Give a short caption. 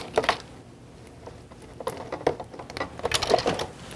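Plastic wrapping crinkling and rustling as gloved hands handle items from a dental die-material kit.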